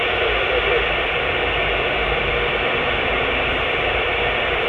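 CB radio receiving skip on channel 6 (27.025 MHz): a steady wash of static with faint, garbled voices of distant stations buried in it.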